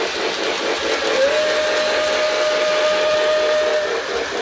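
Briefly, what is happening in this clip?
Lionel LionChief John Deere 0-8-0 O gauge steam locomotive's onboard sound system chuffing rhythmically as the train runs along the track.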